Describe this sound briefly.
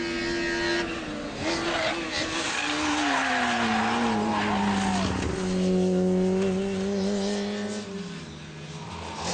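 WTCC touring car engines at race speed, the note climbing and dropping with gear changes and braking.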